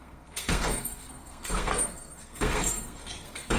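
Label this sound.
door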